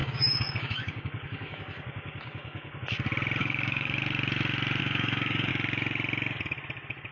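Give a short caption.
An engine running with a steady, rapid low pulse.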